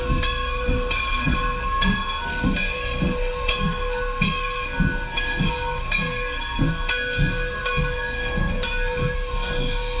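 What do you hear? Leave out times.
Steam locomotive working slowly into the station.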